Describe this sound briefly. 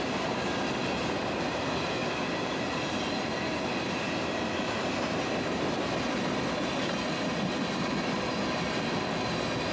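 Freight cars of a mixed train rolling past, steel wheels running on the rails in a loud, steady din of wheel and rail noise.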